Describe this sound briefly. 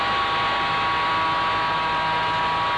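M45H twin-spool turbofan running steadily on a test bed: an even rushing noise with a high whine of several steady tones on top.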